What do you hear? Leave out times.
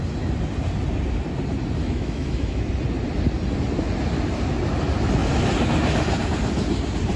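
Autorack freight cars rolling past close by: a steady rumble of steel wheels on rail with clickety-clack over the rail joints.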